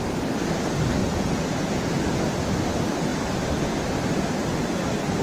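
Steady, even rushing of a fast-flowing river.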